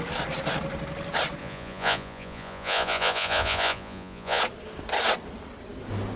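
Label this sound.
power tool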